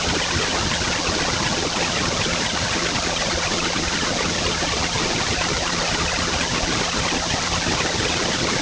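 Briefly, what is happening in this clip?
A single pure sine-wave test tone at 10,262 Hz, a steady high-pitched whine held at one pitch and level without a break.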